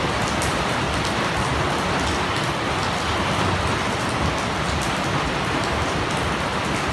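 Steady rain falling, an even hiss with single close drops clicking now and then on top.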